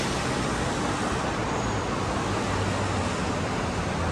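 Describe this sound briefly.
City street traffic: cars and other vehicles passing with a steady rumble of engines and tyre noise.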